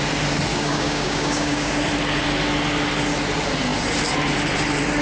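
Steady hum of a metro train standing at a station platform with its doors open: air-conditioning and equipment drone with two unchanging low tones, and a single light knock about half a second in.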